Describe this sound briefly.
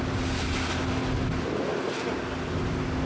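Steady low hum from the cruise ship Amera's engines and machinery, under wind buffeting the microphone and a wash of water.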